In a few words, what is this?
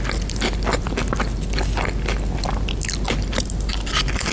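chewing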